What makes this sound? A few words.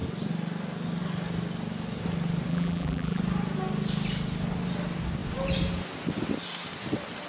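hum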